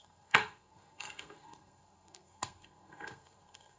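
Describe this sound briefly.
K'nex plastic pieces being snapped together by hand: irregular sharp clicks as connectors clip onto rods and a wheel, with short plastic scraping and rustling between the clicks.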